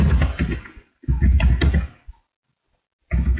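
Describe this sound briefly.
Typing on a computer keyboard: quick runs of keystrokes broken by short pauses.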